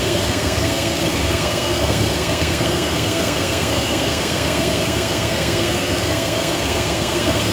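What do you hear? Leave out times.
PA loudspeakers playing a loud, steady broadband test noise as the measurement signal for a Smaart Live acoustic measurement.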